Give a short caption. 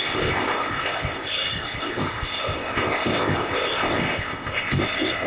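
Loaded freight wagons of a goods train rolling past, wheels clattering over the rail joints in a repeating rhythm, with a thin steady squeal of wheel on rail.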